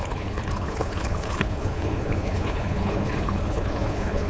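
Just-boiled water poured from a small pan into metal camp mugs, a steady trickle and splash, over a steady low hum.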